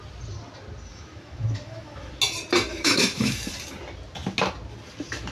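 Metal kitchen utensils clinking and knocking against each other: a quick cluster of clinks about two seconds in, then a few single knocks near the end.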